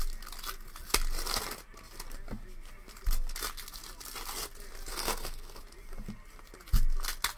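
Crinkling and tearing of a foil trading-card pack wrapper as it is opened by hand. Four dull thumps break in, the loudest sounds.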